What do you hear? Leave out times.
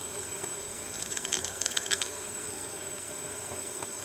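African giant snail rasping at an eggshell with its radula.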